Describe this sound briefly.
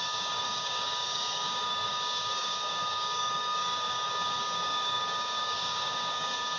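Boeing CH-47 Chinook's twin turboshaft engines running at ground idle, a steady high turbine whine of several fixed tones over a rushing hiss, with the tandem rotors turning slowly on the ground.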